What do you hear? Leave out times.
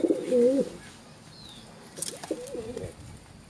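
Domestic pigeons cooing in three bouts.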